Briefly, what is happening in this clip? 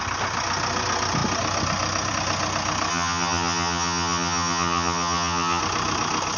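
Battery-powered toy excavator running its arm motor, a steady engine-like whirr, with a few short clicks along the way.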